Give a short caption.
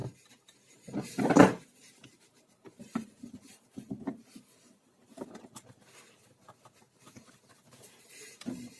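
Scattered scraping, rubbing and knocking of wooden pieces being handled and repositioned on a wooden drill jig.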